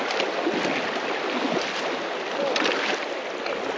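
A river's flowing water rushing steadily.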